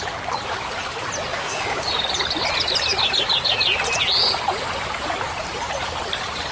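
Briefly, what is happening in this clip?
Stream trickling steadily, with frogs calling now and then in short pulsing trills and a few faint high bird chirps.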